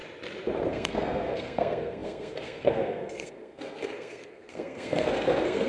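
Rustling and bumping from a paintball player's head-mounted camera as he moves and handles his marker behind inflatable bunkers, with a few sharp cracks, the clearest about half a second in and about two and a half seconds in.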